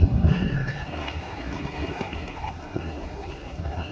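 Motorboat engine running under power as the bowrider drives up onto a drive-on floating boat lift. It is loudest in the first second, then eases back. A short high beep repeats about twice a second over it.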